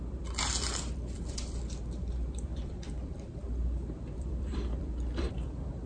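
Crisp-toasted smoked salmon toast bitten into with a loud crunch about half a second in, then chewed with smaller crunches, and a few more near the end.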